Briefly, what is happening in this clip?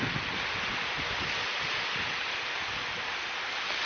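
A dense shoal of young catfish thrashing and splashing at the water's surface in a feeding frenzy, making a steady rain-like hiss of countless small splashes.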